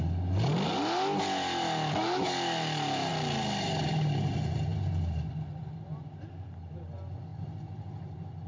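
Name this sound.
car exhaust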